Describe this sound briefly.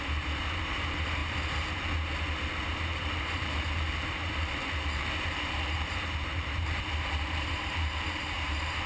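Steady wind noise on the microphone of a motorcycle cruising at highway speed, mixed with the drone of its engine and the tyres on the road.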